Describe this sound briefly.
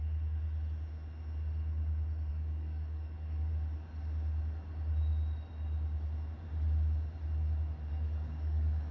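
A freight train led by EMD diesel locomotives rolling past with a long string of tank cars. Its deep rumble swells and dips in quick regular pulses as the cars go by.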